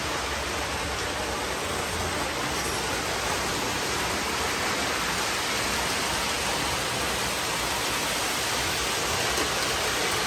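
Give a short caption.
O gauge model trains running on the layout: a steady, even rolling noise of wheels and motors on the track, with no rhythm or whistle standing out.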